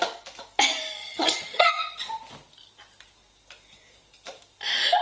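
A girl and a woman laughing and squealing in short, high bursts, dying down in the middle and breaking out again near the end.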